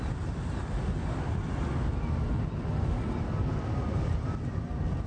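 Steady wind noise on the microphone aboard a moving boat, heavy and rumbling in the low end, with the boat's running and water noise underneath.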